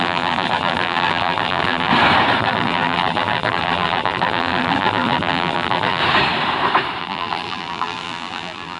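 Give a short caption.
Electric multiple-unit commuter train passing close at speed: a loud rush of wheels on rail with rapid clatter.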